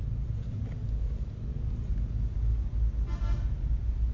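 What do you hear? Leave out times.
Steady low engine rumble.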